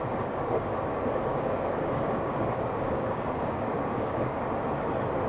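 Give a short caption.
Hanzomon Line subway train running through a tunnel, heard inside the passenger car.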